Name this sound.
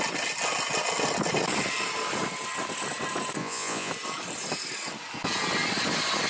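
wood lathe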